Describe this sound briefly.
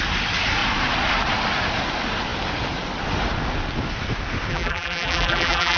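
Heavy rain pouring down in strong wind, with gusts buffeting the microphone in a deep rumble.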